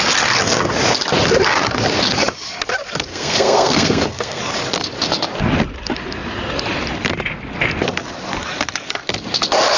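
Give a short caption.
Skateboard wheels rolling over concrete, broken by repeated sharp clacks and slaps of the board hitting the ground.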